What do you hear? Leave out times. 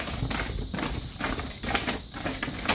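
Clear plastic zip-top bag crinkling and paper cutouts rustling as they are handled on a wooden dresser top, in many short, irregular rustles and taps, with two brief quieter pauses.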